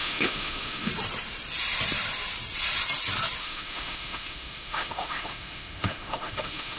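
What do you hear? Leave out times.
Curry sizzling in a metal kadai over a wood fire.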